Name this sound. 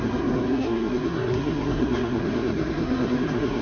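van engine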